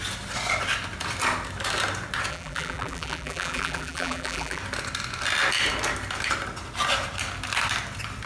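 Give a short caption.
Foam-board 3D puzzle pieces being handled and fitted together: faint, irregular scraping, rustling and soft clicks as tabs slide into slots and pieces touch the tabletop.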